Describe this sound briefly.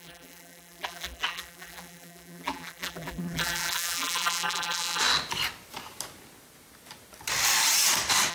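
Power drill driving screws into the pocket holes of a flat-pack bench.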